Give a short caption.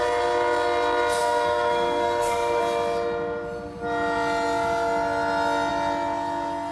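CSX diesel freight locomotive's multi-chime air horn blowing a series of loud long blasts, with one short blast a little before the last long one, over the low rumble of a loaded coal train rolling past.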